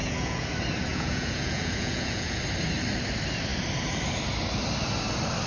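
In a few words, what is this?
ambient noise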